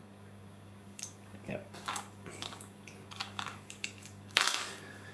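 Small plastic dice clicking and clacking as they are gathered up by hand, in scattered light clicks, with one sharper, louder knock about four and a half seconds in. A steady low hum runs underneath.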